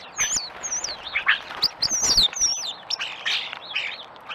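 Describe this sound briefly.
A flock of European starlings calling: a continuous run of short, overlapping calls.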